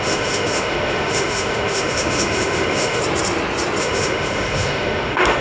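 Chili flakes rattling in a shaker bottle being shaken quickly over a bowl, about four to five faint ticks a second, then one sharp knock near the end.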